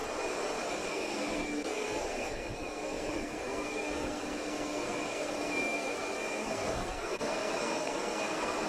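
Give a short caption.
Ultenic TS1 robot vacuum running steadily as it cleans carpet: an even whir of its suction fan and brushes, with a thin steady high-pitched whine over it.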